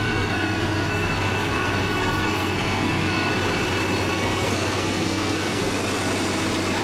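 SANY motor grader's diesel engine running steadily under load.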